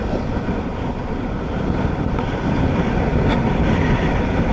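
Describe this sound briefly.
Wind rushing over the camera microphone during parachute canopy flight on final approach.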